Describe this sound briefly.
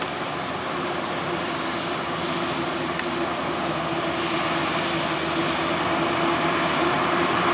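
Krone BiG X 1180 self-propelled forage harvester chopping maize, with a New Holland T7 tractor running alongside. A steady machine drone with a held hum grows louder as the machines come closer.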